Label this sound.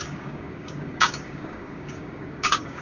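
spatula on wok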